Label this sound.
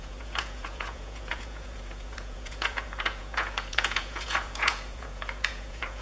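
sticker sheet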